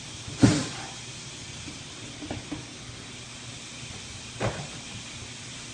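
Long metal tongs and a plastic tub being handled: a sharp knock under a second in, a few light clicks, and a second, softer knock near the end, over a faint steady hiss.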